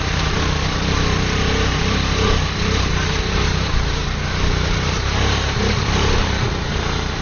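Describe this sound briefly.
Quad bike (ATV) engine running steadily under way, heard from the machine itself, with a constant rush of wind and ride noise over it.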